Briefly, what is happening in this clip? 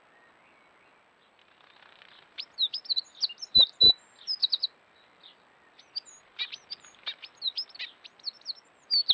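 Eurasian wren singing at dawn: phrases of fast, high notes ending in rapid trills, several songs with short gaps between them, and a couple of sharp clicks among them.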